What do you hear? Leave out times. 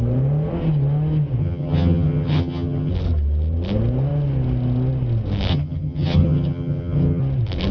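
VW Golf GTI rally car's engine heard from inside the cabin, revving up and dropping back again and again through gear changes under hard acceleration. Scattered knocks and clatter come through over the engine.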